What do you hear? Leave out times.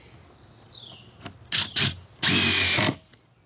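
DeWalt Atomic 20V compact brushless impact driver running a 3-inch screw into treated lumber: a couple of short bursts.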